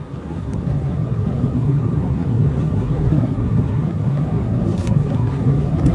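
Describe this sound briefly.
Car engine and road noise heard from inside the cabin.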